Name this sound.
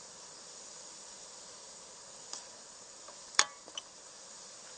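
pouring water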